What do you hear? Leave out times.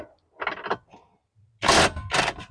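Cordless impact driver on a socket extension undoing a steering-column mounting bolt.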